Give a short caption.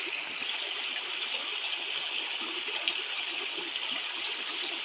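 Shallow river water rushing steadily over a low rocky ledge in a small cascade, splashing and gurgling.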